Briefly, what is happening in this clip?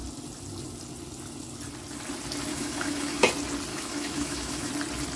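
Curry chicken sauce bubbling at a simmer in an electric pot, over a steady low hum.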